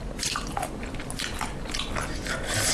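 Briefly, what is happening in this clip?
Crunchy chewing of firm raw sea cucumber, a run of irregular crisp, wet crunches and crackles from the mouth.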